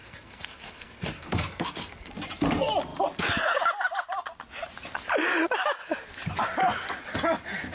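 Quick footsteps on loose playground ground, then a heavy thud a little under two and a half seconds in as a person falls onto his back, followed by short shouts and laughter from young men.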